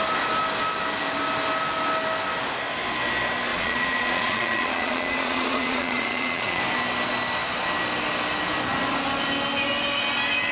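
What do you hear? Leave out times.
Electric trains moving through a railway station: an electric locomotive gives a steady whine over wheel-on-rail noise.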